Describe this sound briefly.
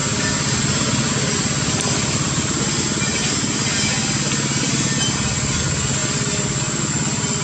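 An engine runs steadily throughout.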